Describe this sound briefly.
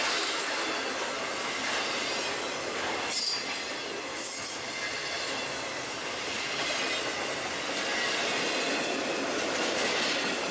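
BNSF intermodal freight train's cars rolling past close by: a steady, loud noise of steel wheels on rail. There are a few sharp clicks and brief high squeals.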